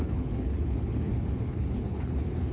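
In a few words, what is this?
turboprop engine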